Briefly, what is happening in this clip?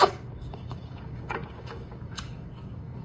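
Close-miked eating sounds.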